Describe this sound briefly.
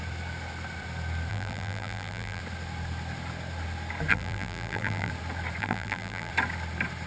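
Muffled underwater sound heard through a GoPro's waterproof housing inside a crab pot on the sea floor: a steady low hum.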